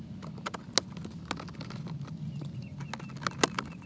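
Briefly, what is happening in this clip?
Plastic center console trim being pressed and clipped into place, with several sharp clicks and knocks as the clips snap in and the pieces are handled, over a steady low hum.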